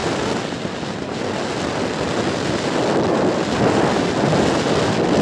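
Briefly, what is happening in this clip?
Steady wind rush buffeting the phone's microphone on a motorcycle moving at road speed, with the ride's engine and road noise mixed in.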